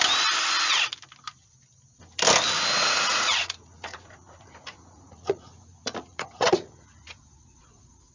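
Cordless Milwaukee M18 impact wrench spinning out the 14 mm engine-mount bolts in two bursts of about a second each, its whine dropping in pitch as it stops. Then a few short knocks and clicks.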